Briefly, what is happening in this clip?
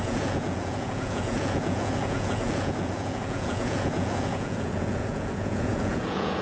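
Steady rushing noise of a car driving through rain, heard from inside the cabin: wet tyres on the road and rain on the windshield.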